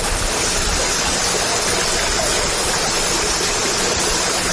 Costa Rica 9 Jungle Stream Insects
ambiance, central-america, costa-rica, field-recording, insects, jungle, nature, stream, summer, waterfall